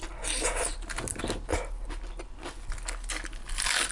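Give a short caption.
Raw iceberg lettuce leaves being bitten and chewed close to the microphone.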